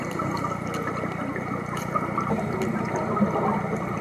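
Underwater ambient noise heard at shallow depth: a steady watery hiss and low rumble with scattered faint clicks.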